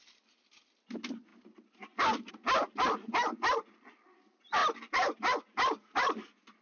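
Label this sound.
dog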